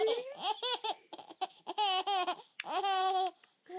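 An eleven-month-old baby boy laughing in several short, high-pitched bursts of giggles with brief pauses between them.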